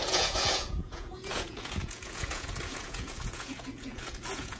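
Metal wire baskets of a rolling storage cart rattling and clanking as they are handled, loudest in the first second, followed by scattered light clicks and taps as the cart's metal posts are fitted together.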